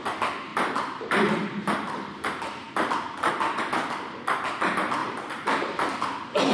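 Celluloid-style table tennis ball clicking off the table and the rubber paddle in a steady forehand rally, about two to three sharp clicks a second.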